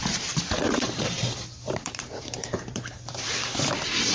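Handling noise: scattered clicks, light knocks and rustles as the camera is carried down to the chainsaw and the saw is handled, over a steady low hum, with the loudest rustle near the end.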